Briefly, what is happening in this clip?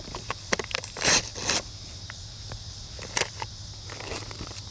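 Plastic bag crinkling and rustling as rolled oats are poured into it from a container.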